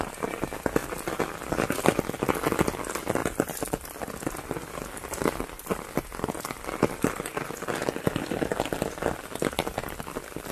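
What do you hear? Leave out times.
Steady rain falling, a dense patter of many small drop hits over an even hiss.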